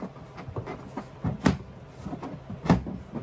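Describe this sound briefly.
Plastic inner trim panel of a hatchback tailgate being handled and pressed into place by hand.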